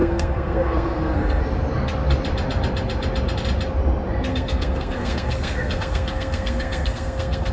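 Yamanote Line commuter train heard from the cab: a steady low rumble with a constant hum, and a run of faint rapid ticks in the second half.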